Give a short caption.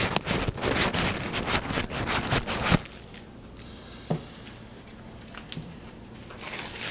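Basset hound mouthing and slobbering on a handheld camera.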